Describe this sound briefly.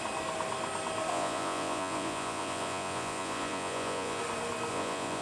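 Aircraft engine running steadily on the apron: a constant whine made of several fixed tones over a rushing hiss.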